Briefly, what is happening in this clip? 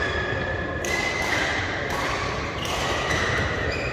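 Badminton rally: rackets strike the shuttlecock several times with a sharp crack that rings in a large hall, between thin squeaks of shoes on the court mat.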